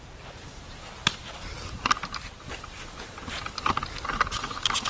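Wind rumbling on the microphone outdoors, with a few sharp clicks about a second in, around two seconds and near four seconds.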